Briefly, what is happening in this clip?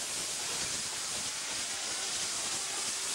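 Standing South Australian Railways 520-class steam locomotive hissing steam steadily.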